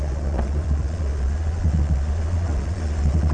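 Automated people-mover train running between stations, heard from inside the car: a steady low rumble, with a faint hum joining in about halfway through.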